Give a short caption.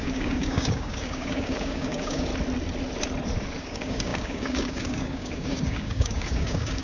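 Mountain bike ridden over a rough dirt trail, heard from a camera on the bike: a continuous wind and rolling rumble with scattered rattles and knocks from the bumps, over a steady low hum.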